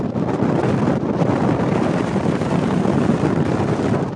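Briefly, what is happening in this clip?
Wind buffeting the microphone on a fast-moving motorboat, over the steady rush of its engine and the water along its hull. The noise dips briefly a few times.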